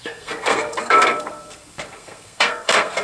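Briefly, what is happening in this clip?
Aluminium extension ladder clanking and rattling as someone climbs it with a nail gun in hand.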